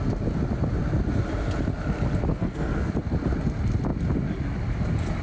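Wind buffeting the microphone: a loud, steady low rumble, with a few faint clicks.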